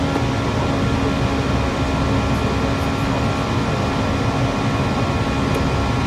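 Steady flight-deck noise of an airliner climbing: an even rush of air-conditioning and airflow with a low engine drone and a steady hum underneath.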